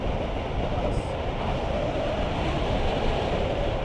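Steady rush of wind buffeting an action camera's microphone as a tandem paraglider flies through the air, an even noise heaviest in the low end.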